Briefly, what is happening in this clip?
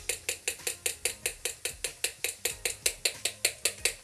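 A metal fork beating an egg into thick pancake batter in a ceramic bowl.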